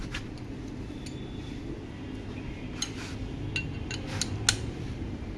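Screwdriver and hand tools clicking and scraping against a Mahindra tractor's bare engine block and crankshaft: a scatter of short, sharp metal clinks, most of them bunched in the second half.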